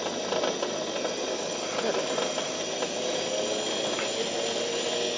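Turbine engine of a large RC Boeing Vertol CH-46 scale model helicopter running on the ground with its tandem rotors turning: a steady hiss with a thin, high whine.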